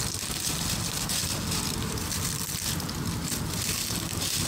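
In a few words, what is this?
puppy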